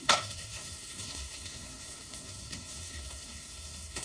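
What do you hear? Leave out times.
Red pepper pieces sizzling in olive oil in a frying pan, with several sharp clinks of metal tongs against the pan as the pieces are turned.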